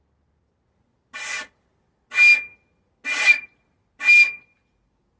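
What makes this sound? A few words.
flute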